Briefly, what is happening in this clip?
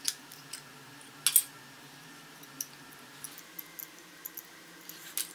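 Small screwdriver, screws and metal drive parts clicking and tapping as a 2.5-inch laptop hard drive is unscrewed and taken apart with a T4 Torx driver: irregular light metallic clicks and ticks, a few of them sharper and louder.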